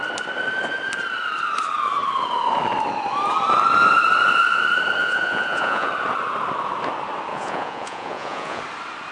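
Emergency vehicle siren sounding a slow wail: it rises, falls low about three and a half seconds in, swoops back up and slowly falls again. It grows louder and then fades away near the end, over steady traffic noise.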